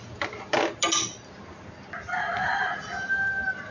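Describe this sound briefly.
Several sharp clicks and knocks from hands working at a gas water heater's wiring connector.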